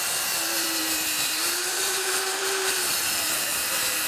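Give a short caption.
Circular saw running and ripping an engineered hardwood flooring plank as the plank is fed past the held-still blade, a steady motor whine over loud cutting noise.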